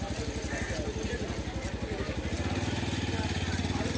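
A small engine idling with an even, rapid putter, a little stronger in the second half.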